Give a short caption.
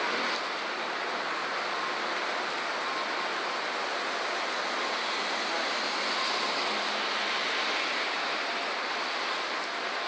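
Heavy rain pouring steadily onto a city street, an even hiss, with tyres swishing through the wet road as cars pass.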